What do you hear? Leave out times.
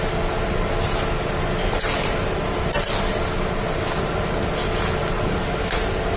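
A metal spoon and a wooden spatula tossing dressed cucumber salad in a stainless steel mixing bowl.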